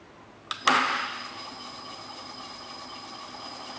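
Chevalier FM-2S vertical mill's 3 HP inverter-driven variable-speed head starting up with a click and a loud clunk about a second in, then the spindle running steadily with a high whine.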